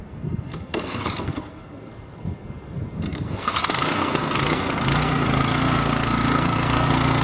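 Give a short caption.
Briggs & Stratton engine of a Toro TimeMaster walk-behind lawn mower being pull-started: a few rasping yanks of the recoil cord.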